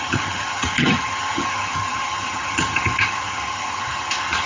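A few faint clicks and taps of laser engraver frame parts being handled and pushed together by hand, with one sharper click about a second in.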